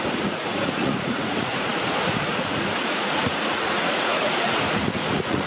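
Wind buffeting the microphone: a steady rushing noise with an uneven, gusty low rumble.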